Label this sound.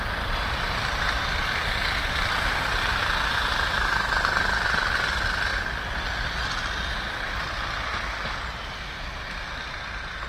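traffic ambience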